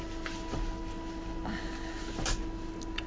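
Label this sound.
electrical hum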